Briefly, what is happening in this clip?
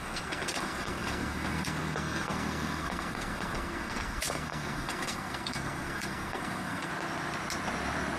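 Metal clicks and clanks of a hurricane lantern being handled and hung on a pole, irregular and light.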